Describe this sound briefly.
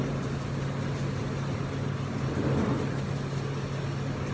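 Steady low hum of kitchen machinery.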